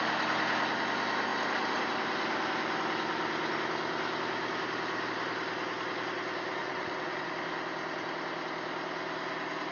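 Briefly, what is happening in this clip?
The Oshkosh M1070 HET's Detroit Diesel 8V92 turbocharged two-stroke V8 diesel idling steadily.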